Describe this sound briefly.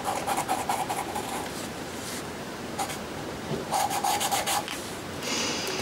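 Soft black charcoal pencil scratching across gesso-coated paper, coming in short runs of quick strokes separated by pauses.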